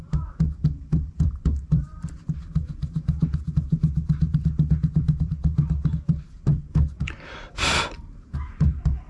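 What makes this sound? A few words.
container knocking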